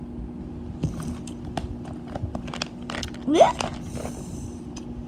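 Gum packet being handled and torn open: a run of small clicks, crinkles and tearing rustles, with a brief rising squeak about three and a half seconds in.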